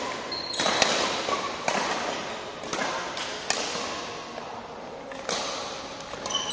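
Badminton rally: a shuttlecock struck back and forth by racquets, with sharp hits about once a second, each echoing briefly in the hall. Short squeaks of shoes on the court floor come shortly after the start and again near the end.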